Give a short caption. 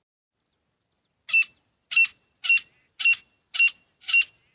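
Grey francolin calling.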